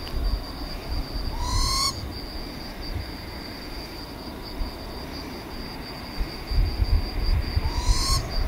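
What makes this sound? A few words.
owl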